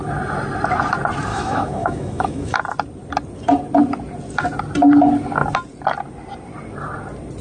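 Close-miked eating by hand: fingers mixing rice and fish curry on a metal plate, and open-mouthed chewing. It comes as a run of sharp wet clicks and smacks with a few short squelches.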